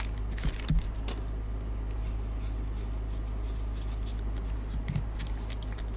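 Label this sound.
trading cards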